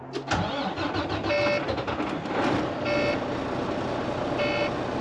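Semi truck's diesel engine cranking on its starter from about half a second in, not yet catching. A short dashboard warning chime repeats about every second and a half over it.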